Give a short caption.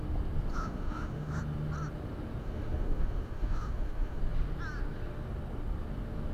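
A crow cawing in short repeated calls.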